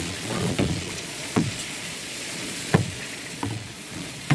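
Small boat being poled through dense water hyacinth, the leaves rustling against the hull, with about five irregular knocks on the boat, the loudest about three seconds in.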